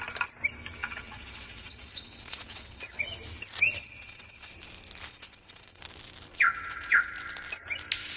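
Birds calling: short, high whistled notes that slide downward, mostly in pairs, with a lower pair of falling notes about six and a half seconds in, over faint background noise.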